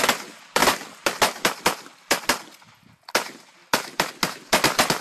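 Several handguns firing on a firing line: about two dozen sharp shots, irregular and sometimes overlapping, with a brief lull a little past halfway.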